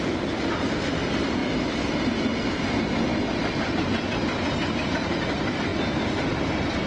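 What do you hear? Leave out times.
Freight train cars, boxcars and covered hoppers, rolling steadily past on steel rails.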